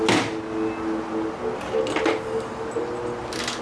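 Aluminium amplifier chassis being handled and set down on a workbench: a sharp knock a moment in and a lighter knock about two seconds later, with faint small clicks near the end.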